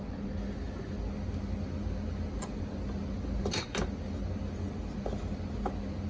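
Wooden boards knocking against a router-table box joint jig as they are set in place, a few light knocks with a sharper pair about three and a half seconds in, over a machine's steady hum.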